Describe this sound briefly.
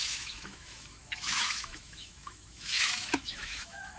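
Water poured from a dipper onto potted plants in four short splashing pours.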